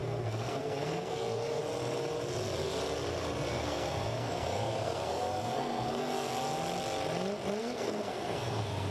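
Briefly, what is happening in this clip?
Demolition derby car's engine running loud through short open exhaust stacks that come straight up through the hood, revving up and down again and again. Other derby cars' engines rev around it.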